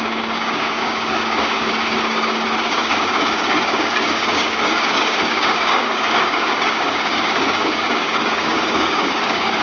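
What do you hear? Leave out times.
Steady din of quarry machinery: mobile jaw and cone crushers running together with the diesel engine of a Liebherr R946 crawler excavator.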